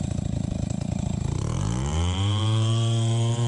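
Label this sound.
chainsaw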